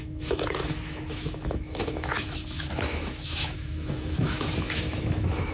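Handling noise from a vinyl record and its paper inner sleeve and cardboard jacket: soft rustling with scattered light clicks and taps. A faint steady hum runs underneath.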